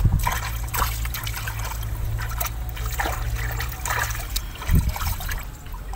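Shallow muddy water sloshing and trickling as hands dig and scoop through mud, with scattered small splashes and a soft low thump about four and a half seconds in.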